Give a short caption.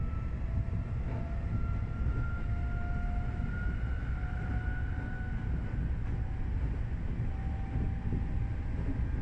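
Tokyo Metro 05 series train running, heard inside the car: a steady low rumble from the running gear.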